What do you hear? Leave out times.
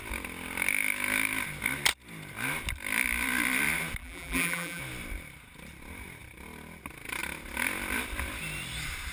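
Dirt bike engine revving up and down as it is ridden hard on a motocross trail, its pitch rising and falling through the gears. Sharp knocks come through from the bike over the bumps.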